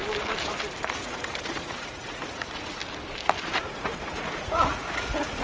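Mountain bike rolling over a rough dirt trail: steady tyre and trail noise with scattered rattles and knocks, one sharper knock about halfway through. Faint voices of other riders come in near the end.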